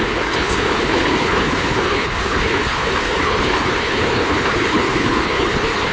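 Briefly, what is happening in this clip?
Breaking ocean surf: a steady, continuous wash of noise.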